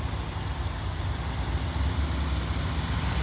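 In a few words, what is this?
SUV engine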